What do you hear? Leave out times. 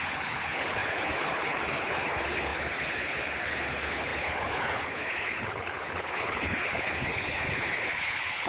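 Road traffic noise: a steady hiss of cars passing on the road, with wind buffeting the microphone in uneven low gusts.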